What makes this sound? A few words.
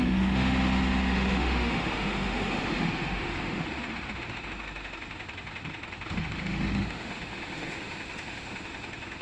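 dump truck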